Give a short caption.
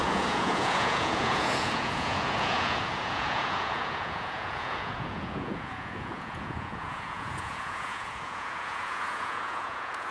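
Airbus A320-200 airliner's CFM56 turbofan engines on final approach and landing.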